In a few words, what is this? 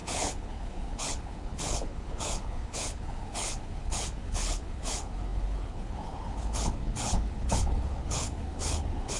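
spray can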